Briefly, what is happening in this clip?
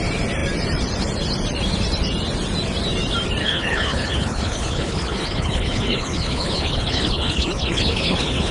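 Many small birds chirping and singing all through, over a steady background rush.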